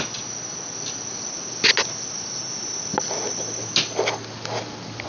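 A few scattered knocks and clicks, loudest a single sharp knock about halfway through, over a faint steady high-pitched whine.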